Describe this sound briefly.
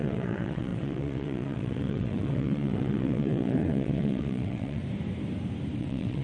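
The Rolls-Royce Pegasus vectored-thrust turbofan of a hovering Sea Harrier, a loud, steady jet rush that is deepest at the low end and never breaks.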